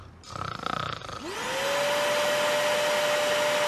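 An electric appliance motor switching on: a whine rises quickly to a steady pitch over a loud rush of air. It cuts off suddenly just before the end.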